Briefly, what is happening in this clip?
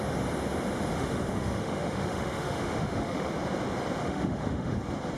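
WAG-5 electric locomotive sounding its horn.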